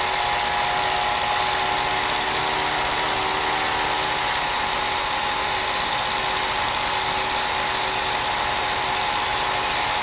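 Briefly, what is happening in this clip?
Movie projector running with a steady mechanical clatter and hum.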